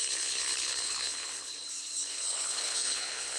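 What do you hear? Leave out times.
Fusion 50 radio-controlled model helicopter flying, its engine and rotors running with a steady high whine, the sound swelling and fading as it passes back and forth.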